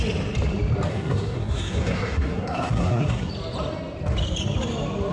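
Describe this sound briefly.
Indistinct voices talking in a large indoor sports hall, with scattered thumps and knocks throughout.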